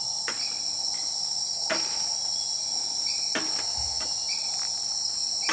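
Steady, high-pitched chorus of insects, unbroken throughout, with four brief sharp clicks scattered through it.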